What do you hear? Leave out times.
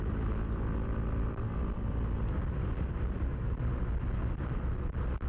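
Yamaha Mio Soulty scooter cruising on the open road, its engine running at a steady speed under heavy, gusty wind noise on the microphone.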